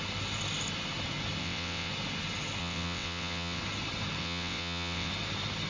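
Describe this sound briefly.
Boxford BUD metal lathe running under power.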